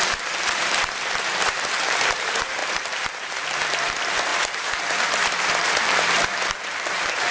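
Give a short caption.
Audience applauding in a hall, a dense steady clapping.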